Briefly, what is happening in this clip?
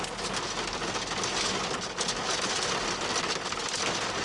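Heavy rain pelting a car's windshield and roof, heard from inside the cabin as a dense, steady hiss with many fine patters.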